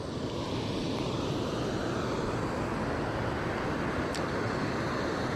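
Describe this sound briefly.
Steady rushing of water pouring over a concrete spillway weir, an even roar without a break.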